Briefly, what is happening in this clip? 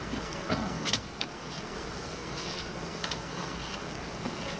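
Chopped hot peppers sizzling steadily on a flat-top griddle.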